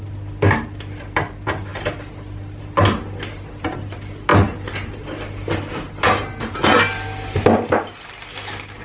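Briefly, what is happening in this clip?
Pro Spot stud welder welding a zigzag pulling wire onto a metal panel.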